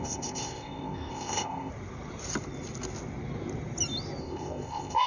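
Steady low engine rumble of a fishing charter boat, with a couple of short high falling chirps and a faint tick.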